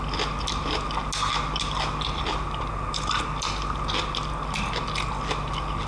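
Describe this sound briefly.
Biting and chewing of crispy deep-fried pork knuckle skin.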